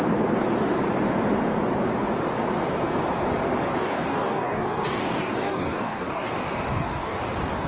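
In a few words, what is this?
jet engine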